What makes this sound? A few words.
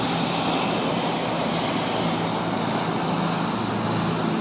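road traffic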